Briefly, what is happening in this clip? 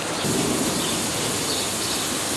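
Chickens clucking and calling.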